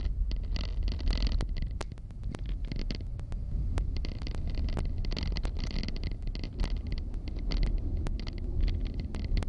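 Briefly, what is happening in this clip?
Chicago 'L' 2600-series rapid transit car running on the rails, heard from inside: a steady low rumble with frequent sharp clicks and an on-and-off hiss higher up.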